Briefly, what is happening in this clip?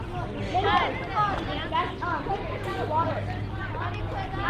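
Indistinct voices of several people talking and calling out around a swimming pool, with no single clear speaker.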